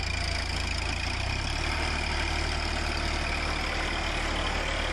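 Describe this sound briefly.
Massey Ferguson 7250 DI tractor's three-cylinder diesel engine running steadily as the tractor drives through mud.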